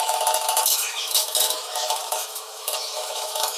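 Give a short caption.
Screwdriver driving screws through a PC case's metal side panel into a case fan's frame: faint small metallic clicks and scraping.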